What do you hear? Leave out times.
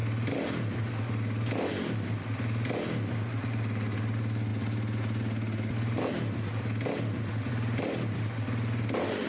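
KTM 450 SX-F single-cylinder four-stroke motocross engine running through an FMF slip-on exhaust.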